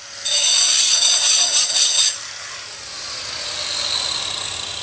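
Handheld angle grinder with a diamond blade cutting slots into a granite countertop along the sink cutout. The slots are for the fasteners that hold an undermount sink. It gives a loud high whine for about two seconds, then runs on more quietly and fades.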